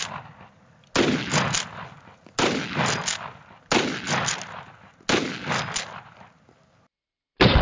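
Big Horn Armory Model 90A lever-action rifle in .454 Casull firing a string of shots: five loud reports about a second and a half apart, each trailing off in echoes, then after a short break one more shot near the end that sounds duller.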